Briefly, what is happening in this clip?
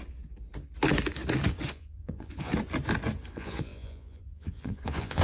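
A knife slicing through clear packing tape along the seams of a cardboard box, with tape tearing and scraping, broken by three sharp knocks.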